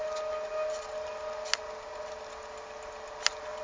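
Two short, sharp plastic clicks, about a second and a half apart, as the plastic cover of a Mercedes W126 power seat switch is pressed and worked into line on its housing.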